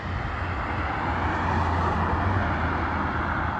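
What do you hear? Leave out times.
Sports car engines accelerating hard past on a city street in several short spliced clips. Two loud bursts of revving.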